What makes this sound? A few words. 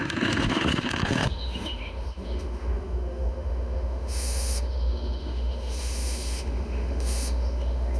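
rust scraping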